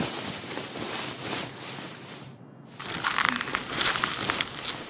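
Packaging being handled: a soft, even rustle, then denser, crackly crinkling from about three seconds in.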